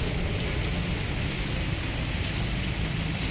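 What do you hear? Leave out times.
Outdoor forest ambience.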